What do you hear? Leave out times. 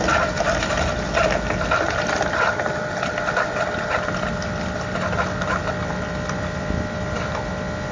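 Keurig single-serve coffee maker brewing.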